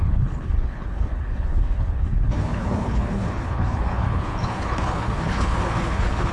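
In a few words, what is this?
church bells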